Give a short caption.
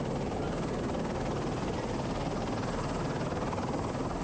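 Single-rotor helicopter running on the ground with its main rotor turning.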